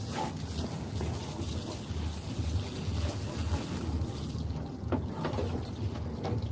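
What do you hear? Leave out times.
Water from a hose spraying and splashing into the open compartment of a Trane packaged rooftop air-conditioning unit as it is washed out, a steady hiss and spatter over low wind rumble on the microphone.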